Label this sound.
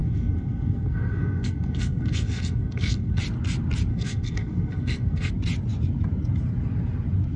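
sponge brush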